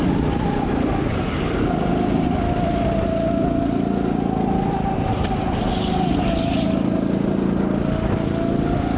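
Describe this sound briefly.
Go-kart running at speed on a track, its motor note rising and falling slowly as it goes through the corners.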